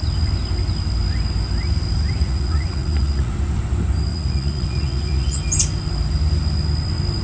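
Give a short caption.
Outdoor ambience of wild birds calling.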